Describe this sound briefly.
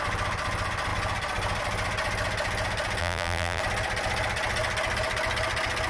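Ruston diesel engine running with an even, regular knocking beat.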